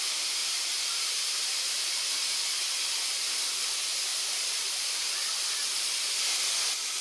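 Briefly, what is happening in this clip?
LNER A4 steam locomotive 4464 Bittern blowing off steam at rest, a loud steady hiss.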